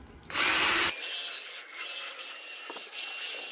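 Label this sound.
wire brush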